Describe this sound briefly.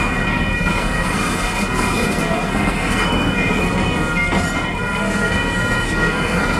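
Freight train covered hopper cars rolling past close by: a steady loud rumble of steel wheels on the rails.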